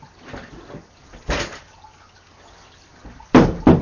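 Scuffling and bumping: one thump about one and a half seconds in, then two louder thumps in quick succession near the end.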